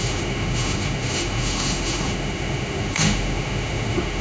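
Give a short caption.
Wire whisk scraping around a bowl, mixing flour and water into a batter: a quick run of light scratchy strokes.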